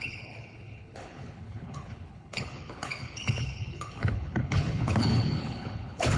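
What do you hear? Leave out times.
Thuds and sharp knocks of play in a singles racket-sport match, mixed with short high squeaks.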